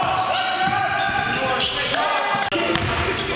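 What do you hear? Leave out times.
Sound of a basketball game in a gymnasium: players' voices and calls overlapping throughout, with the ball bouncing on the hardwood court and scattered sharp knocks.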